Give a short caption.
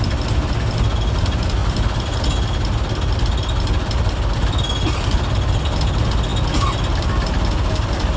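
Steady rumble of an old medium bus's 1990s Mitsubishi diesel engine, heard from inside the passenger cabin.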